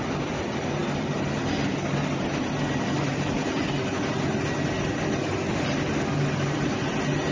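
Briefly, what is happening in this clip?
A four-color printing machine for nonwoven and plastic film running steadily, its rollers feeding printed film: an even mechanical drone with a low hum and a faint high whine.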